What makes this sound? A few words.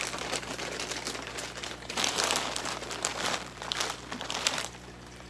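plastic bag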